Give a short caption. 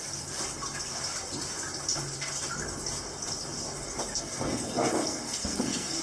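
Steady rush of running water from the cave's underground stream.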